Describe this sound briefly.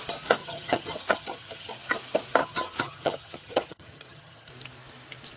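Chopped garlic sizzling in hot oil in a stainless steel pot, stirred with a spatula that clicks and scrapes against the pot.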